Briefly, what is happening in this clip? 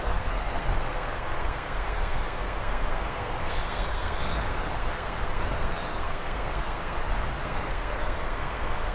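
A small songbird singing repeated very high, thin phrases of quick chirps and trills, over a steady rushing hiss of outdoor background noise.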